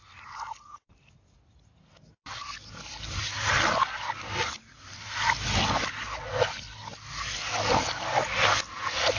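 A cloth towel rubbed over a wet face, then from about two and a half seconds in, water splashing and streaming as hands rinse the face, the noise surging and easing.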